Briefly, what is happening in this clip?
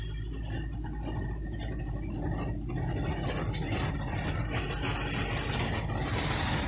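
A passenger jeepney's engine running steadily.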